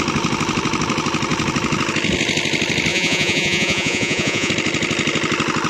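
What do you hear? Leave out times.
Engine of a farm irrigation pump set running steadily, with a rapid, even firing beat, while it pumps water from a bore.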